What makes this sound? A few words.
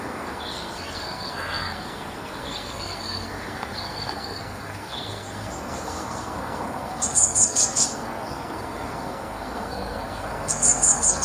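blue tit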